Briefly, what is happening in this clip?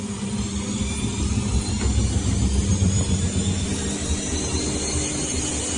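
Siemens WD14H420 washer-dryer running, its drum motor winding up into a spin.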